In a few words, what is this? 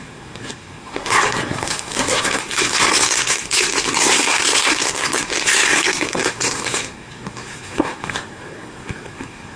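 card packet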